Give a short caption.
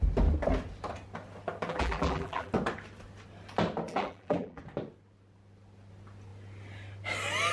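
A quick run of knocks and thuds from footsteps coming down a carpeted staircase and a cardboard shoe box being handled and opened, with tissue paper rustling. This gives way to a brief hush with a low hum.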